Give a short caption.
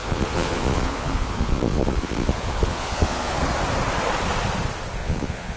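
Small waves breaking and washing up a sandy shore.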